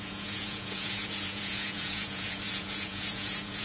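Whiteboard eraser wiping a whiteboard, a faint run of quick back-and-forth rubbing strokes, about three a second, growing stronger after the first second.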